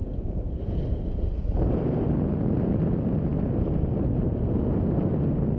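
Airflow buffeting an action camera's microphone in paraglider flight: a loud, dense low rumble of wind noise that strengthens about one and a half seconds in.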